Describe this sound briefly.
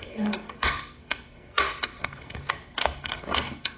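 Irregular sharp plastic clicks and taps, a dozen or so.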